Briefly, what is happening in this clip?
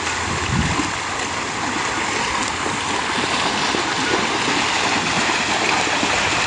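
A herd of water buffalo wading through shallow muddy water, a steady splashing of many hooves and legs in the water.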